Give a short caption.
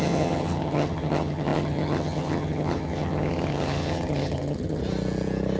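Sport quad (ATV) engines revving.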